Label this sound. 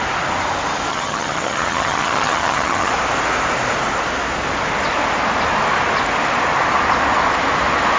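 ambient noise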